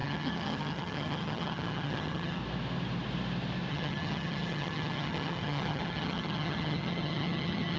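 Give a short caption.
Virgin Class 221 Voyager diesel-electric train running through the station, a steady hum from its underfloor diesel engines over rail and wheel noise.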